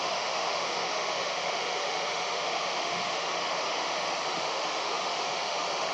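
Loud, steady FM static hiss from a Kenwood handheld 2-metre radio with its squelch open, in a gap where the ISS's FM voice downlink carries no speech; the hiss starts and stops abruptly.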